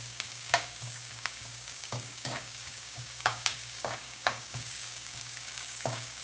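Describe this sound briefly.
Sliced onions, garlic and curry leaves frying in olive oil in an aluminium wok, a steady sizzle, as a metal spoon stirs and scrapes against the pan in irregular clinks.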